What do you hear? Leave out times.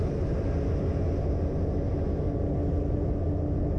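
Truck driving along a street at steady speed: engine and road noise, loud and unbroken, mostly low-pitched, with a steady hum.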